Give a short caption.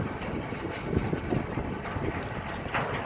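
A steady mechanical rumble with a hum of several held tones, continuous throughout.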